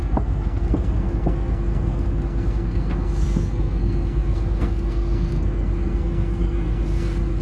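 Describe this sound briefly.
Interior of a Newag Impuls 2 electric multiple unit standing at a station: a steady hum from the train's equipment and ventilation, with a constant tone.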